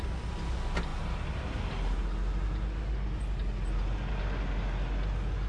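Semi-truck's diesel engine running with a steady low drone that grows stronger about one and a half seconds in as the truck pulls forward. A single click sounds about half a second in.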